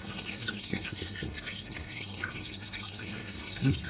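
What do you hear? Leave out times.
Aquarium water filter running: a steady dripping trickle of water over a low motor hum.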